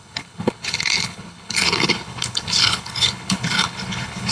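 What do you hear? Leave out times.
Freezer frost being bitten and chewed.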